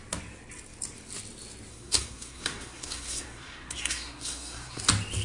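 Metal potato masher pressing boiled potatoes on a steel plate: soft mashing with scattered light taps of metal against the plate.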